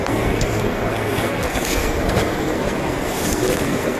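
Light rustling and a few sharp clicks over steady outdoor background noise, as of a person moving through forest undergrowth.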